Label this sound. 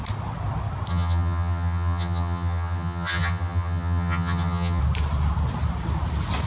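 soda bottle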